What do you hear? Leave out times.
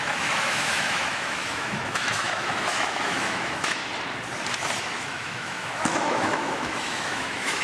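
Ice hockey play: skate blades scraping and carving on the ice.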